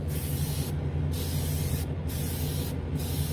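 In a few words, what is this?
spray can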